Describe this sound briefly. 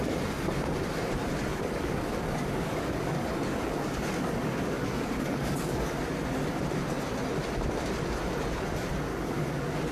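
A passenger train's carriages running along the track at speed.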